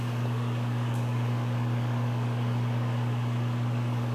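A steady low electrical hum with a faint hiss over it, unchanging in pitch and level.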